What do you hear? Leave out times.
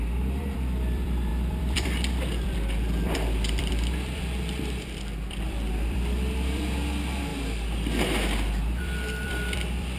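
Diesel engine of a wheel loader running under load as its bucket pushes into a wooden barn wall.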